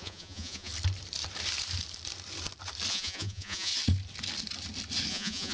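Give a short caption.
Stiff broom bristles rustling and crackling under gloved hands as copper wire is threaded through them and pulled tight, with many small irregular clicks and a few louder knocks.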